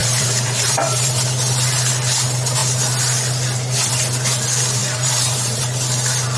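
Plastic-gloved hands kneading soft homemade flour-and-oil play dough in a glass bowl: faint rustling and squishing, with one sharp click against the bowl just over half a second in, over a steady low hum.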